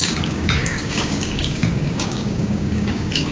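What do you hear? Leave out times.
Several people eating rice and curry with their hands.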